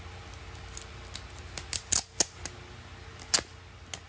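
Clear plastic card sleeve and the stack of cards inside it being handled, giving a string of sharp clicks and crackles. Most fall in the middle, the loudest a little past two seconds and again about three and a half seconds in.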